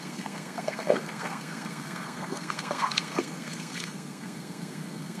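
A small schoolie bass splashing at the water's surface as it is reeled in to the side of a small boat, with a scatter of short splashes and clicks between about a half and three and a half seconds in.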